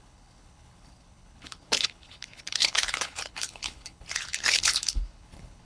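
Crackly crinkling and rustling as a small feather cat toy is squeezed and fiddled with in a person's hand, in two bouts starting about one and a half seconds in, ending with a soft low thump.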